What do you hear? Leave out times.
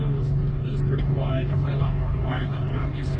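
Car engine and road noise heard from inside the cabin at highway speed.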